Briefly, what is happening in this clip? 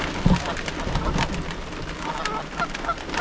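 Waterfowl on the pond calling in a rapid series of short honks, heard from inside a parked car.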